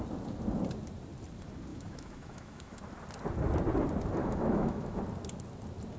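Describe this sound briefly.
Steady rain falling, with several low rolls of thunder.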